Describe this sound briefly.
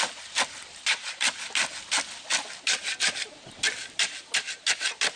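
Hand tool working a wooden column.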